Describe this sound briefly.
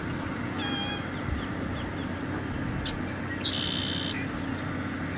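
American alligator hatchlings chirping.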